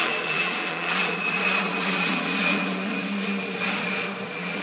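Airbus A320-family twin-engine jet airliner climbing out at takeoff thrust: a steady engine rumble with a high whine that slowly falls in pitch.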